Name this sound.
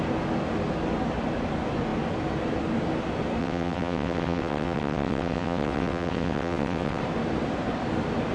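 jet engine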